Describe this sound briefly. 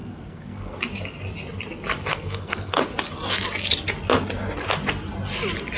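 Close-miked wet mouth sounds of a man eating Thai spicy pork backbone: gnawing and chewing the meat off the bone, with irregular sharp, wet smacks and clicks.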